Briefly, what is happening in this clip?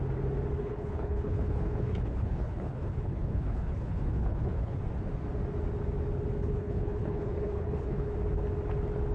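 Vehicle driving along a gravel dirt road: steady engine hum with tyre and road noise.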